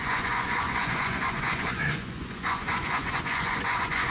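Pastel pencil scratching on paper in rapid short strokes as grey is shaded into a drawn ear, with a brief pause a little past halfway.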